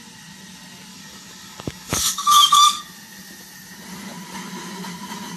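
Steam whistle of a miniature vertical-boiler steam locomotive giving one short blast about two seconds in, a hiss of steam leading into a steady whistle tone. After it the locomotive's low running sound grows louder as it comes closer.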